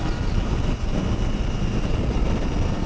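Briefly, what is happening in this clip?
Royal Enfield Interceptor 650's parallel-twin engine running steadily at highway speed, mixed with heavy wind and road noise.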